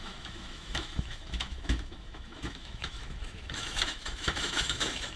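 Sea water churning and splashing at the stern of a sportfishing boat, with wind buffeting the microphone and scattered knocks. A louder rush of splashing comes about four seconds in.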